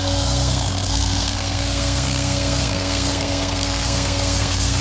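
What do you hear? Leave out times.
Flexible-shaft backpack brush cutter's two-stroke engine running steadily under throttle while its nylon-line head cuts grass.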